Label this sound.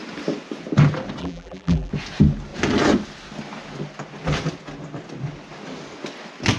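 footsteps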